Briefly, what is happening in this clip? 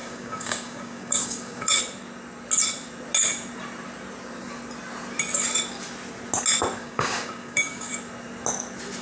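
Metal fork clinking against a glass mixing bowl while tossing couscous salad.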